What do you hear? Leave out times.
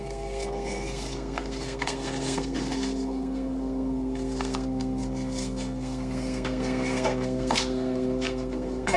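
Shoemaker's knife ticking and scraping against a wooden board while cutting out a shoe pattern, with scattered sharp clicks.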